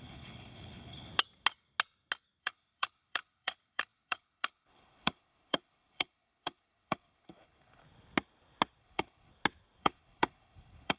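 Hatchet chopping a notch into a freshly debarked log, a series of sharp wooden chops starting about a second in. They come quickly, about three a second, then after a short pause slow to about two a second.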